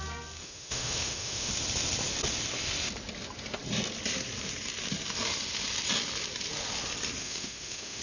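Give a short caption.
Steaks sizzling on the grate of a propane grill.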